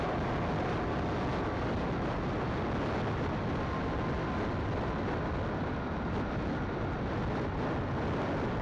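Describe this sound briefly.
Honda Shadow V-twin cruiser motorcycle riding along at steady speed: a loud, continuous rush of engine, wind and road noise, with a faint high whine that comes and goes.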